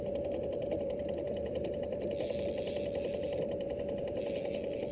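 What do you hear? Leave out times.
Boat's outboard motor running steadily at low speed: a constant hum with a fixed whine on top.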